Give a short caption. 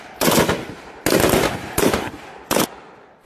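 M240B 7.62 mm machine guns firing short bursts of a few rounds each, again and again with brief pauses between, each burst trailing off in an echo.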